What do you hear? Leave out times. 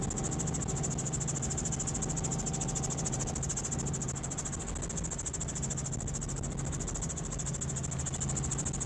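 Robinson R44 Raven I helicopter's piston engine and main rotor heard from inside the cabin, a steady low drone.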